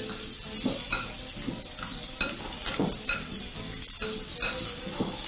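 A fork mixing guacamole in a glass bowl, with light irregular clicks of the fork against the glass, over a steady sizzle from pork ribs browning on a griddle.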